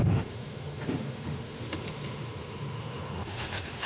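A brief low thud at the start, a few faint clicks of handling, then a plastic parts bag crinkling near the end.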